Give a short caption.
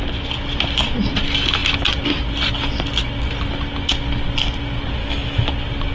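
Close-up eating sounds from chewing a fish sandwich: irregular wet mouth clicks and crackles, with the aluminium-foil wrapper crinkling now and then as the sandwich is handled.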